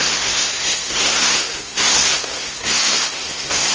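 Tall grass swishing and rustling close to the microphone as someone pushes and walks through it, in repeated strokes roughly one or two a second.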